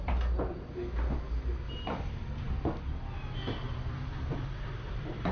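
Footsteps climbing a wooden staircase, a thud about once a second, over a steady low rumble.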